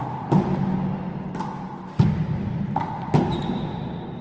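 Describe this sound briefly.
One-wall handball rally: the small rubber ball is struck by hand and hits the wall and the gym floor in a quick, irregular run of sharp, echoing smacks, with a few short high squeaks of shoes on the floor.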